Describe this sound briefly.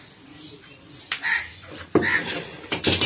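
Irregular metallic clicks and clinks of pliers and steel parts on a Maruti Zen steering rack being worked by hand.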